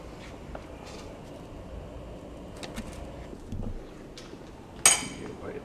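Light kitchen clatter: a few soft clicks and taps, then, about five seconds in, one sharp metallic clank with a short ringing tail, as a utensil or lid strikes a metal pot or pan.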